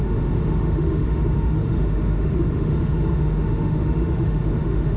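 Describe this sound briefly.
Airbus A220 cabin noise while climbing out after takeoff: a steady, loud low drone from the Pratt & Whitney PW1500G geared turbofan engines and the airflow, with a faint steady whine above it.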